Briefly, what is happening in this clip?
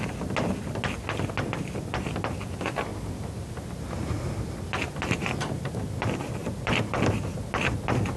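Chalk writing on a blackboard: sharp taps and short scratches of the chalk in irregular runs.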